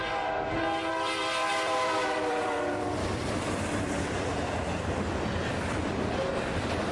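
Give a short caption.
Horn of a BNSF GE C44-9W freight locomotive sounding several blasts, a chord of several tones each louder than the last as the train comes near.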